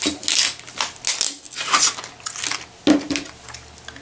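Wide clear tape being pulled off its roll and pressed down onto a cardstock strip: irregular crinkling rustles with a few sharp clicks.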